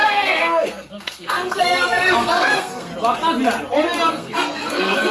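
Several people's voices talking and calling out at once, overlapping, with a short lull about half a second in.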